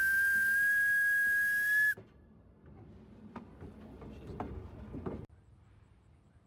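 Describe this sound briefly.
1920 Baldwin steam locomotive's whistle blowing: a rush of steam hiss.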